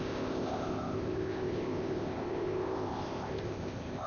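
Loud city street traffic noise with a low rumble, and a long steady tone held for about three seconds that drops in pitch near the end.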